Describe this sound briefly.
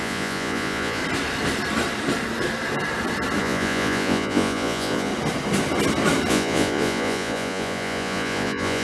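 Amtrak stainless-steel passenger coaches rolling past at speed: a steady rumble and rush of the train, with the wheels clicking rapidly over the rail joints.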